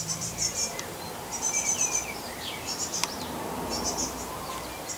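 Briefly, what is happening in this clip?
High, buzzy chirping trills repeating in short bursts.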